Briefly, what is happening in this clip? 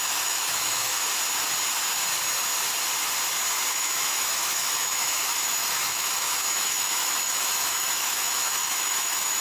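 An old corded electric drill, mounted as a homemade disc sander, spins its sanding disc at steady full speed with a steady whine while a small strip of wood is sanded against the disc.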